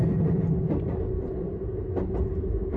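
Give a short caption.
Seibu Laview electric limited express train running, heard from inside the passenger carriage: a steady, loud low rumble with a few light clicks.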